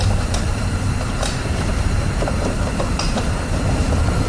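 Hand tools working a bolt loose on an engine mount bracket: a handful of light, irregular sharp ticks and clicks over a low steady hum.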